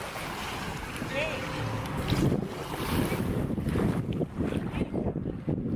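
Wind buffeting the microphone over small waves lapping on a sandy shoreline, as a rough, gusty noise. A brief high call rises and falls about one and a half seconds in.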